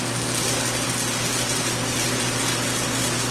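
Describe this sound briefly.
Steady crackle and hiss of a DC stick-welding arc from a Forney Easy Weld 180 ST, burning a 7018 electrode along a fillet weld, with a steady low hum underneath.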